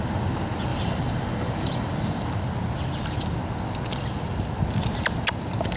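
Steady wind noise on the microphone, with a few faint ticks and two sharp clicks about five seconds in, after which the noise drops.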